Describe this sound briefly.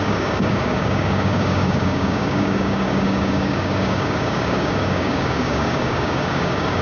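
Vehicle engine idling steadily.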